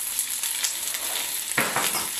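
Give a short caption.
Chicken roulades frying in melting butter in a nonstick pan.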